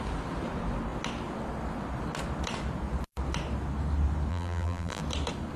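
Several short sharp clicks over a steady low hum, with the audio cutting out completely for a split second about three seconds in.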